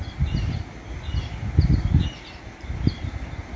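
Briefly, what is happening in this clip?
Birds chirping and twittering steadily.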